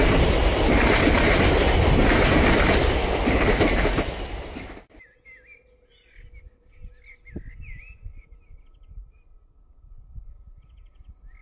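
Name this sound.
train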